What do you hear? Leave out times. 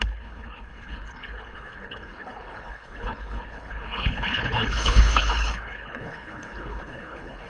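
Scuba diver breathing through a regulator underwater.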